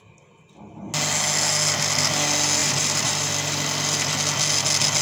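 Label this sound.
blender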